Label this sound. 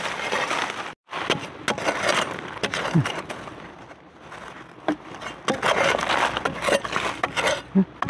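digging spade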